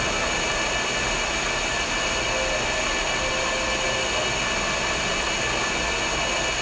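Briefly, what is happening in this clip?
Steady faint hiss with a light hum: room tone, with no distinct sound standing out.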